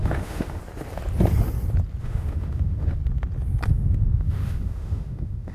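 Footsteps and scuffs on rocky, gravelly ground, with scattered light clicks, as a person walks and kneels.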